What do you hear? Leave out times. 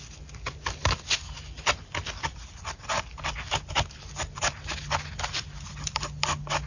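A small knife blade scraping soil and debris off the stem of a freshly picked bolete mushroom, in many short strokes in quick succession.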